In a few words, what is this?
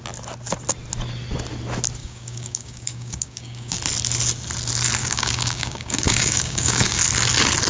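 plastic wrap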